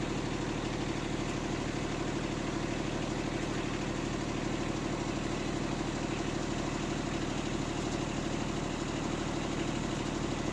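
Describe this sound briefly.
Small boat's motor running steadily at low speed, an unchanging drone.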